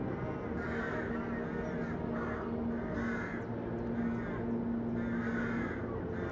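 Rooks calling in a breeding colony: many birds cawing from their nests in overlapping calls, a new caw every second or so.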